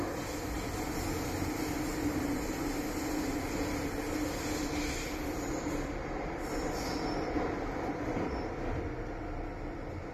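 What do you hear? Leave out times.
MTR Island Line M-Train running between stations, heard from inside the carriage: a steady rumble of wheels and running gear.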